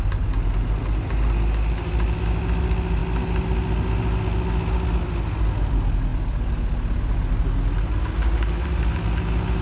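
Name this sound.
truck engine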